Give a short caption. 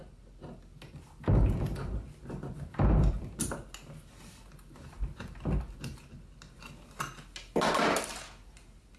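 Irregular dull knocks and clicks of needle-nose pliers and solid copper wire against a metal electrical box, as a ground wire is bent and wrapped around the box's grounding screw.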